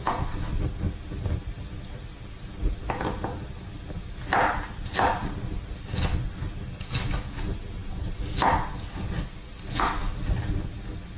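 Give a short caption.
Kitchen knife chopping an onion on a wooden chopping board: irregular sharp knocks of the blade on the wood in short runs.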